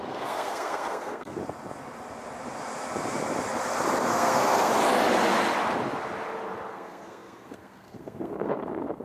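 A truck passing at highway speed: its tyre and wind noise swell to a peak about halfway through and fade away. Wind buffets the microphone, and a shorter rush of noise follows near the end.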